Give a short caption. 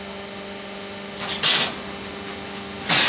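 QT4-15 hydraulic concrete block-making machine running.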